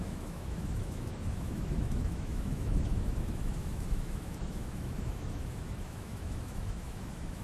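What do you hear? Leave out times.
Cyclone-force wind gusting through palm trees with rain, the gusts buffeting the microphone with a low rumble.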